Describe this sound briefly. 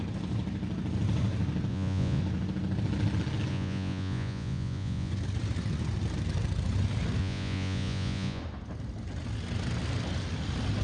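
Vintage motorcycle engine running loud and being revved inside a wooden wall-of-death drum.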